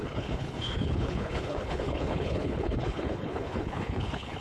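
A van driving along a country road: engine and road noise, with wind buffeting the microphone held out of the side window.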